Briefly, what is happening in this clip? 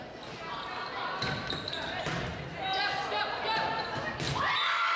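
Indoor volleyball rally: the ball is struck several times amid players' shouts.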